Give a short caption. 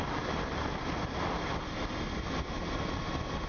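Sport motorcycle engine running at a steady cruise, mixed with heavy wind rush over the camera's microphone.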